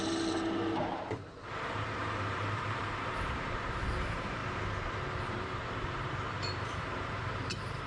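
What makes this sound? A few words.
lathe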